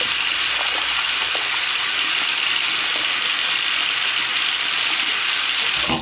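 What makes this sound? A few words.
water tap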